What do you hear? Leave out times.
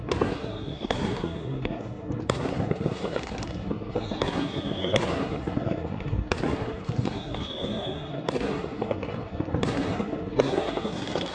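Fireworks going off in quick succession.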